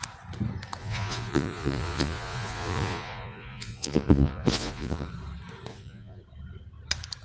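Handling noise from a camera being moved and set in place on a desk: irregular clicks and knocks with rubbing and rustling, a few sharper knocks in the second half.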